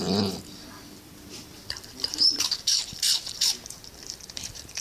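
Small shaggy dog finishing a low growly 'talking' vocalisation in the first half-second, then a run of short wet clicks from its mouth as it licks and smacks its lips.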